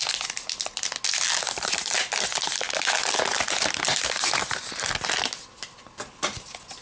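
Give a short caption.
Trading card pack wrapper being torn open and crinkled in the hands.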